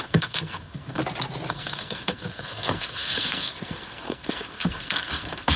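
Hand-packing noises: scattered clicks and light knocks of items being handled, with a short rustle of a plastic mailer or paper about three seconds in.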